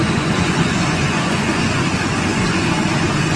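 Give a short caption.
Steady machine-shop background noise: a continuous motor rumble with hiss that does not change.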